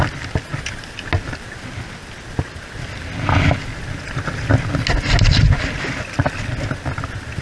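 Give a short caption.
Scattered knocks, clicks and water sloshing from a small paddle boat being worked along a river bank by rope and paddle.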